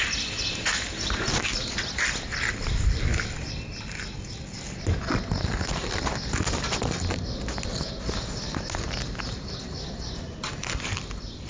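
Camera handling, then footsteps in rubber flip-flops on a wet concrete slab: scattered light clicks and knocks at uneven intervals.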